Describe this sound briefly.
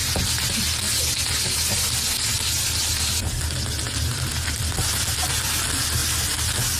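Diced pork sizzling in a nonstick frying pan as it is stirred with a spatula.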